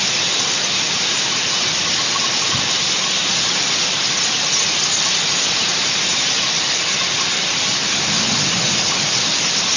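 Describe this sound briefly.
A huge flock of black birds calling all at once, the many calls blended into one steady continuous din.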